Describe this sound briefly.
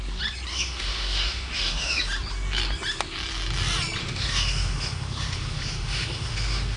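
Swallows twittering, a busy run of high, squeaky chirps one after another, over a low steady rumble.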